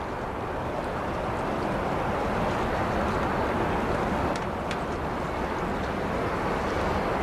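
Airbus A350-941's Rolls-Royce Trent XWB jet engines at takeoff thrust during the takeoff roll: a steady rushing jet noise that slowly grows louder.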